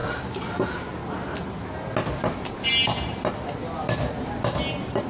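Heavy butcher's cleaver chopping through goat ribs on a wooden chopping block: about ten sharp chops, unevenly spaced, some coming in quick pairs.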